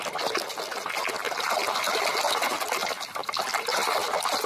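Water sloshing and splashing in a plastic basin as a hand scrubs a mud-caked toy under the surface, churning the water into foam, with many small irregular splashes.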